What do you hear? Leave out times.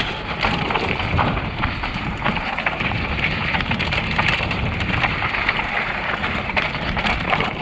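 Mountain bike rolling over rough ground, with steady rattling and knocking from the bike and wind buffeting the microphone.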